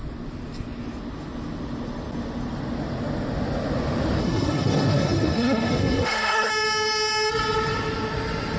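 An electric locomotive hauling a passenger train approaches and passes close by, its running noise growing louder, then one horn blast of about a second and a half some five and a half seconds in, followed by the coaches rolling past.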